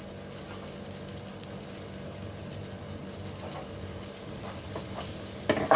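Battered green chillies deep-frying in hot oil in a kadai on a low flame: a steady, gentle sizzle. Near the end a louder burst of crackling and spitting as another batter-coated chilli goes into the oil.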